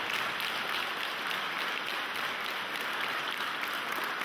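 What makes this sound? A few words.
applause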